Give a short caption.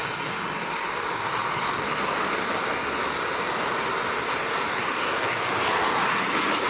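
Model train carrying an onboard camera, rolling along the layout's track.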